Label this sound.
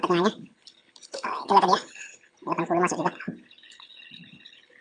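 voice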